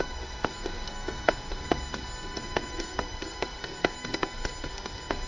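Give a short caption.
Screwdriver clicking as it is twisted back and forth to tighten the top screws of a weather station's plastic radiation shield.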